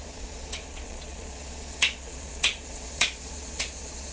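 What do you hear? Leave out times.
Six sharp cracks at uneven intervals, from a fishing rod being broken up at ground level; the last one is among the loudest.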